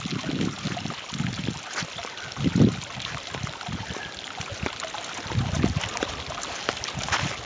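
Hot-spring water trickling over travertine rock, with short low rumbles coming and going, the loudest about three seconds in and again near six seconds.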